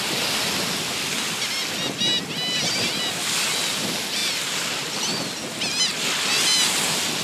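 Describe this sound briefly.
Wind on the microphone over the wash of small surf.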